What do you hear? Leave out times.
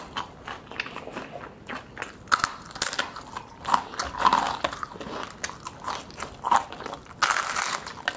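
A person biting into and chewing deep-fried soft-shell crab: a run of irregular, crisp crunches.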